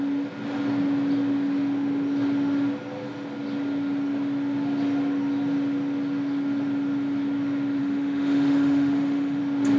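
Steady electrical hum at one low pitch with a fainter overtone, over faint background hiss, with a brief click near the end.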